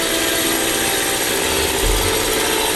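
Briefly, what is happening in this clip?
A few dull knocks of wood as a chainsaw-cut block is worked loose and lifted out of a log, over a steady background noise.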